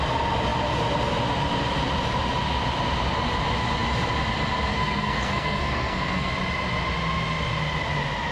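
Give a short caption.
Guiyang Metro Line 1 Type B metro train running: a steady rumble of wheels on rail with a whine from the electric traction motors.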